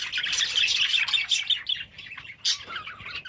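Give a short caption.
A flock of budgerigars chattering and warbling continuously, with many short, sharp chirps over the twittering.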